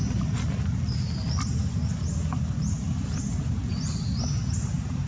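Repeated high-pitched rising chirps, about two a second, from forest wildlife, over a steady low rumble, with a few faint clicks.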